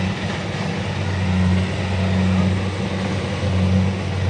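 Kubota DC-70 rice combine harvester running steadily as it works the paddy: a constant low engine hum under the clatter of its cutting and threshing machinery.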